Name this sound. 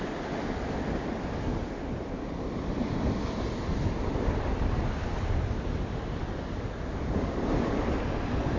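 ocean surf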